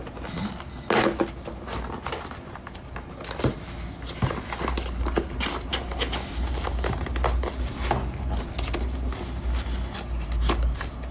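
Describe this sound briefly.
Plastic wrapping being torn and crinkled off a small cardboard product box.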